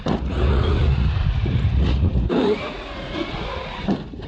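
Traxxas Wide X-Maxx electric RC monster truck landing from a jump on gravel with a knock about a quarter second in, then running over the gravel. Two more knocks come about two and four seconds in, the last the loudest, with a faint falling motor whine just before it.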